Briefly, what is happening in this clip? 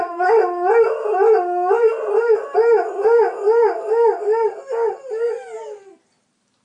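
Dalmatian howling.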